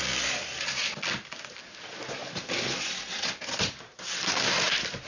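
Large cardboard box being opened by hand: the cardboard scraping and rustling, with a few sharp knocks and clicks, and the loudest rustle about four seconds in as a flap is pulled open.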